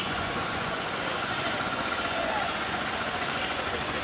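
A motorcycle engine running at low speed close by, over the steady noise of a crowd of marchers' voices.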